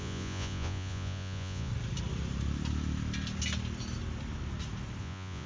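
Low rumble of road traffic that swells as a vehicle passes about two and a half seconds in, with a few light metallic clinks from a steel pot being handled.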